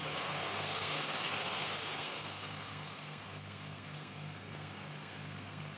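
Milk tea simmering in a steel pan on a kitchen stove, starting to foam: a steady hissing rush from the heat under the pan and the bubbling milk, loudest in the first two seconds and then easing to a steady level.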